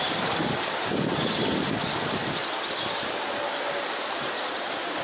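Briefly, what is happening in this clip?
Steady outdoor background hiss with faint, scattered high bird chirps.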